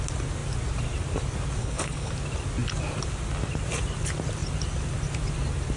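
Steady low rumble of wind on the microphone in an open, dried-up pond bed, with scattered faint clicks and crackles.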